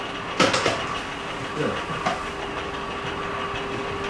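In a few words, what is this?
machinery hum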